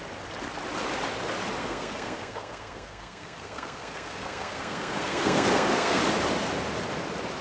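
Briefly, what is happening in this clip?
Ocean waves breaking and washing up a beach.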